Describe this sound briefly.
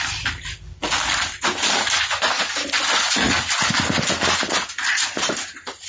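Pit bull moving about on a plastic tarp floor among clutter.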